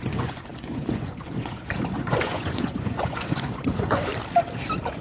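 Pool water splashing and sloshing in uneven surges as a child kicks along in a swim ring, pushing a foam kickboard through the water.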